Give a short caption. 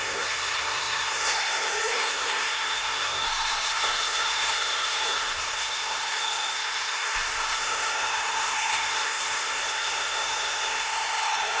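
Handheld electric power tool running steadily on wood, a motor whine over a rasping noise, the whine dipping in pitch now and then as the tool is pressed into the work.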